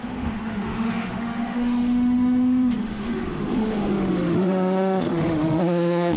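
Rally car engine running hard. Its note is held fairly steady for about three seconds, then drops sharply with a crack and steps up and down between pitches for the rest of the time.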